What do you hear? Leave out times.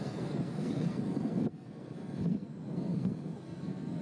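Off-road vehicle driving fast across desert sand, engine running under heavy wind noise on the microphone.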